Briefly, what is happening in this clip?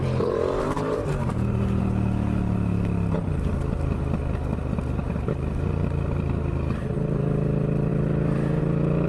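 Yamaha XSR700's parallel-twin engine heard from the rider's seat while riding.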